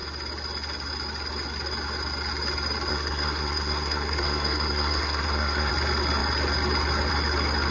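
Steady low hum with a rushing, airy noise from a large pedestal fan, growing gradually louder.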